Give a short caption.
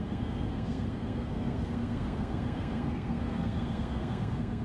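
Inside the car of an E5 series Shinkansen running at speed: steady running noise, heavy in the low range, with a constant low hum and a faint high tone.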